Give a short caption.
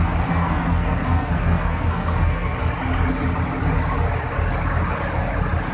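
Sumitomo SH210 hydraulic excavator's diesel engine running steadily as it digs.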